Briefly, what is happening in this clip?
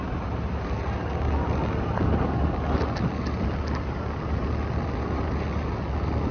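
Steady rumble of a vehicle driving along a road, engine and road noise.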